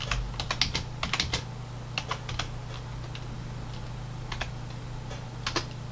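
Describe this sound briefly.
Typing on a computer keyboard: quick runs of keystrokes broken by short pauses, over a steady low hum.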